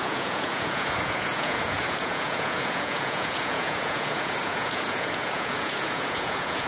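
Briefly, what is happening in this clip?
Steady rain falling on interlocking concrete paving stones, an even hiss with now and then a sharper drop impact.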